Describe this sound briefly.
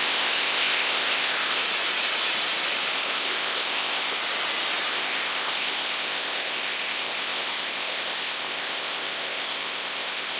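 EcoQuip vapor blaster nozzle firing water and garnet abrasive at rusted steel, a steady hiss.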